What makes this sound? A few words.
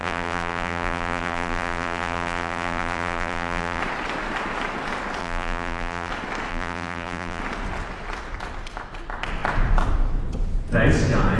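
applause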